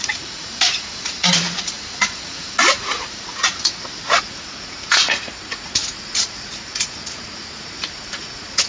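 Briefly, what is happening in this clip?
Irregular sharp crackles and snaps of a green bamboo stalk and a large elephant-ear leaf being handled, bunched in the first part and thinning out later, over a steady high forest hiss.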